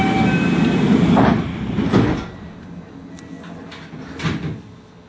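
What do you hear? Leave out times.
A Kintetsu commuter train's sliding passenger doors closing.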